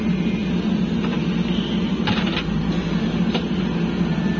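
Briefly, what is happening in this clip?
JCB 3DX backhoe loader's diesel engine running steadily while it dumps soil into a tractor trolley, with a few short knocks.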